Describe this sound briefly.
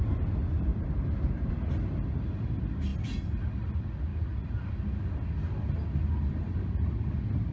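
Freight train of tank cars and hoppers rolling past.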